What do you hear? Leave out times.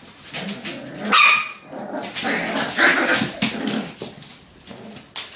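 Puppies playing and scuffling on newspaper.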